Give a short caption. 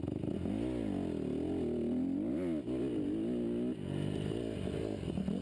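Mini bike engine heard from on board while ridden hard, its pitch rising and falling again and again as the throttle is opened and shut.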